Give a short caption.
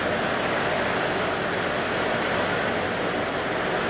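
Heavy diesel semi truck engine idling, a loud, steady rumble.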